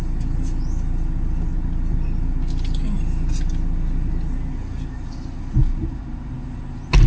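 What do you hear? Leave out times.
Low, steady rumble of a running motor vehicle, broken by a few sharp knocks.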